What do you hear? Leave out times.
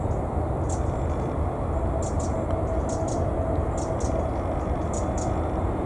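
Airbus A321neo jet airliner on final approach.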